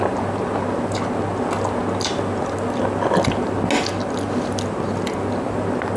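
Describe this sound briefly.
Close-up eating sounds: instant noodles being slurped and chewed, with repeated small mouth clicks. A few loud sharp clicks come from the metal fork against the plate.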